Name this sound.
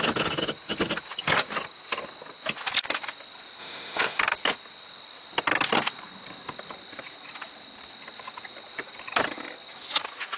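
hand saw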